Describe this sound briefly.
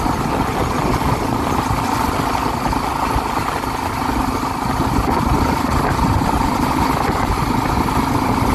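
Motorcycle engine running steadily while riding along a road, with rushing wind noise over it.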